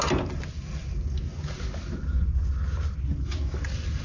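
Open-end wrench clicking against the nut of a newly fitted stabiliser (anti-roll bar) link as the nut is tightened by hand: two sharp metal clicks near the start, then fainter clicks over a low steady rumble.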